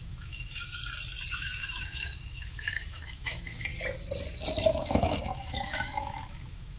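Frothy, freshly blended celery juice poured from a plastic measuring cup into a glass mason-jar mug: faint splashing and trickling into the glass, loudest about four and a half seconds in and stopping about six and a half seconds in.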